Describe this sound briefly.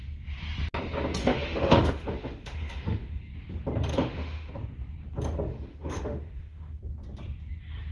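Irregular knocks and clunks of car parts and tools being handled.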